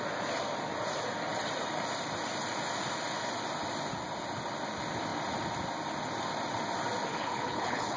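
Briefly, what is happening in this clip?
Fire truck engine running steadily, a continuous unbroken noise with no breaks or changes.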